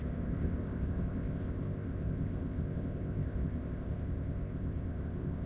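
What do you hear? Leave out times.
Steady low road and engine rumble inside a minivan's cabin while driving.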